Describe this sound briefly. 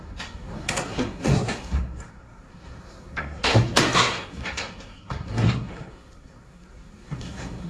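Irregular knocks, clunks and rattles of parts being handled and pulled loose inside a Deutz DX tractor cab as its interior is stripped out, with two brief high-pitched tones early on.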